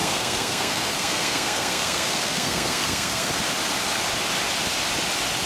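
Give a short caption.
Heavy surf breaking and washing up the beach in a steady rush of noise.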